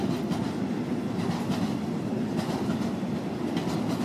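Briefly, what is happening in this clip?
Freight train of container wagons passing close by, a steady loud rumble with regular clicks of wheels over rail joints.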